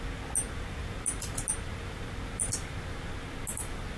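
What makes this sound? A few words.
computer mouse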